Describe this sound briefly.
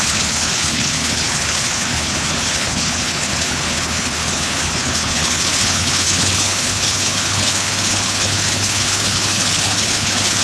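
Large piston aircraft engines running on test trailers, a radial and a Rolls-Royce V12, making a loud, continuous drone.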